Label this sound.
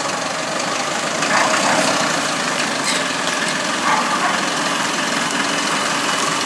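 truck engine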